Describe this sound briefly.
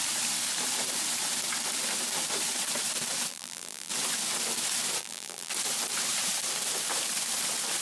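Steady rain falling.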